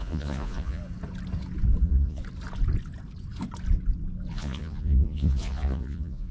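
Choppy lake water lapping and slapping against a fishing boat's hull, with wind gusting on the microphone. A steady low hum runs underneath from about half a second in until near the end.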